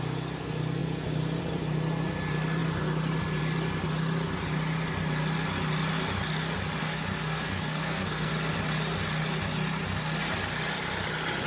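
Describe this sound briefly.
Hand-held Revlon hair dryer running continuously, a steady rush of blown air with a low motor hum, its nozzle held close against an ice-glazed truck door.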